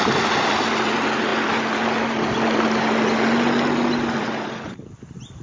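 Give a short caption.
Jet ski running across a river: a steady engine hum under rushing water from the wake and wind on the microphone.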